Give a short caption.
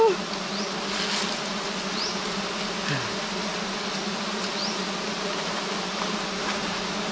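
Swarm of giant honeybees buzzing in a steady low drone, the colony stirred up by the honey harvest at its nest.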